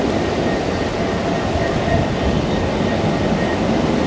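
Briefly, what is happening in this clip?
Diesel-hauled narrow-gauge ore train running past: a steady rolling noise with a faint held engine tone and a few short knocks.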